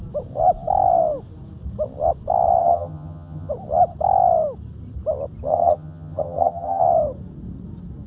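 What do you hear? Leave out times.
Spotted dove cooing.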